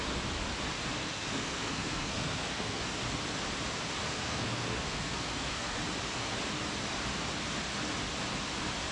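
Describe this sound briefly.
A tall waterfall's falling water making a loud, steady rush.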